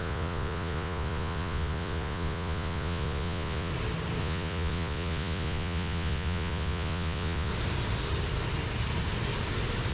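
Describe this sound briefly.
Steady road noise of a car being driven: a constant low rumble with a hiss above it and no change in pace.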